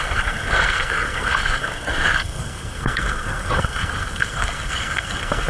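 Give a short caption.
Water splashing and sloshing as young Asian elephants wade through shallow lake water.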